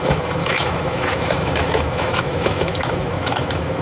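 Scattered light clicks and taps as a model car's interior panel is handled and worked into place against the chassis plates and wiring. A sharper click comes at the start, then a few smaller ones spread through the rest.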